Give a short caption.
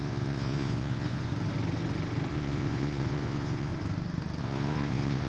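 Small Honda motorcycle engine running steadily at low speed, heard from the rider's seat, with the engines of other motorcycles close by.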